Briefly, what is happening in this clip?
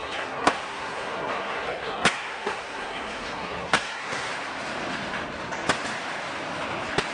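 Demolition of corrugated iron sheds.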